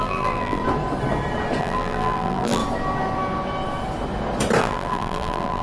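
Inside a moving E5 series Shinkansen car: the train runs with a steady rumble and a faint whine. Two sharp clunks come about two seconds apart, the second and louder one about four and a half seconds in.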